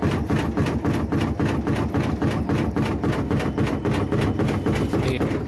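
Semi-automatic washing machine's spin drum spinning with clothes in it and knocking against the machine's body in a loud, rapid rattle like a generator. The sign of wrong use of the spin cycle, which can also point to a gearbox problem. The rattle falls away at the end.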